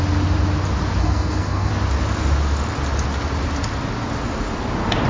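City street ambience: a steady low rumble of traffic under faint street noise, with a few light ticks.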